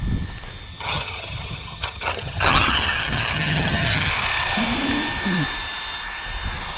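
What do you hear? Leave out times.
Brushless electric motor and drivetrain of a 6S RC buggy whining at high pitch.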